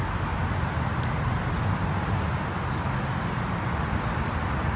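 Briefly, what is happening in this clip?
Steady outdoor background rumble.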